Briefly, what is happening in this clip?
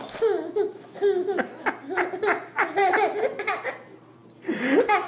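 A one-year-old baby laughing in a string of short bursts.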